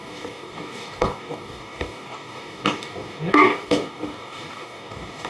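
Hands kneading and folding semolina dough on a wooden worktop: a few sharp slaps and knocks, the loudest pair about three and a half seconds in.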